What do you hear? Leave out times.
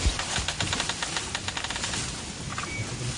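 Camp cooking sounds: a steady hiss with scattered clicks and taps from knife and pot handling.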